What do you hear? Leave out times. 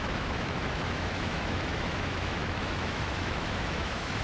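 Robinson R22 two-seat helicopter in steady cruise flight: a loud, unchanging rush of wind over the microphone with the low drone of the engine and rotor underneath.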